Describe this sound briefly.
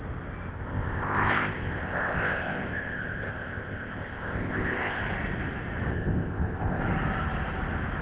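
Street traffic and road noise heard from a moving rider, with wind rushing over the microphone.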